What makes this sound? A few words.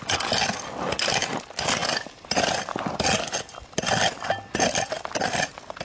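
clinking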